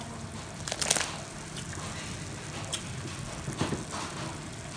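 Pork-bone broth boiling in a large metal pot, bubbling steadily, with a few splashes as chunks of green papaya drop into it, the sharpest about a second in.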